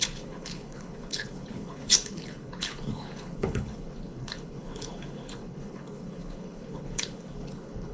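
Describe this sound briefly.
A person chewing and biting air-fried chicken wings, with irregular sharp crunches and mouth smacks.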